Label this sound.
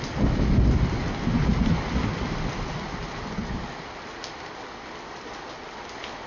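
thunderstorm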